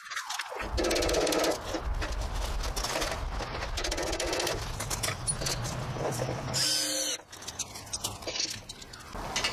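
Cordless drill-driver running in long stretches, driving screws into a plywood cradle, with a short higher whir about six and a half seconds in, then quieter handling.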